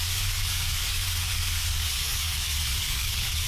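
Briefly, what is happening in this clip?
Kokanee salmon fillets frying in a pan on a portable butane stove, sizzling hard as beer is poured in.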